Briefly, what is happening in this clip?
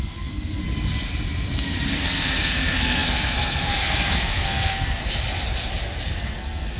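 Airbus A320-family twin-jet at take-off thrust.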